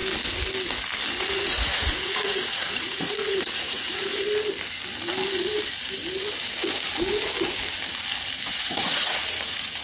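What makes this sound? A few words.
grilling meat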